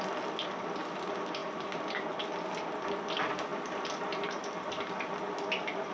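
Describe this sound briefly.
Pakora batter deep-frying in hot oil in an iron karahi: a steady sizzle with scattered sharp pops, growing slightly louder as more pieces go in, over a steady low hum.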